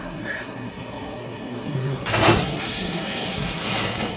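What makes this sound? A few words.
animal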